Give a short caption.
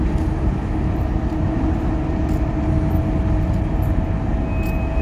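Steady low rumble of a large ship's engines and machinery, with a constant droning hum on top.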